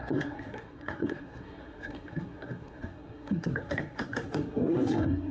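A sheet-metal battery bracket and the plastic cases of sealed lead-acid batteries being handled into place inside a UPS: scattered light knocks and clicks, then a scraping rub ending in a louder knock near the end.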